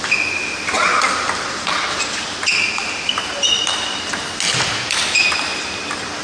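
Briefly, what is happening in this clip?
Table tennis rally: the celluloid ball clicking sharply off the bats and table at an uneven pace, with short high squeaks from the players' shoes on the court floor.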